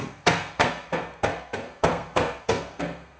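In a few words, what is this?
wall panel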